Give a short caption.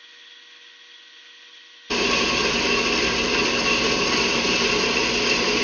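Horizontal metal-cutting bandsaw running on its own, its blade cutting through steel angle iron with a steady sawing whine.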